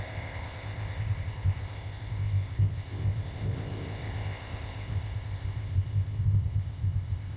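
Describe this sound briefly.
Ford Mustang engine under hard driving on an autocross lap, pulling up in pitch in repeated bursts of acceleration between lifts, over a steady low rumble.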